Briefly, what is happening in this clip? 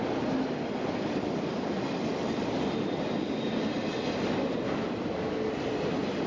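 Southern Pacific intermodal freight train passing close by: container and trailer flatcars roll over the rails with a steady rumble.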